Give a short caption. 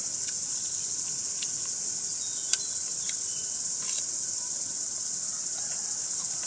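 Cicada chorus: a steady, high-pitched insect drone that holds at one level throughout, with a few brief clicks over it.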